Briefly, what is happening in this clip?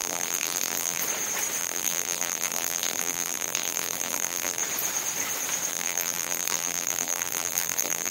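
Steady rain falling on leaves and paving: an even hiss with scattered drip clicks. A cricket's continuous high trill runs over it.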